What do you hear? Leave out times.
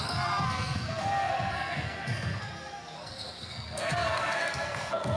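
A basketball bouncing on an indoor court during a game, amid players' calls.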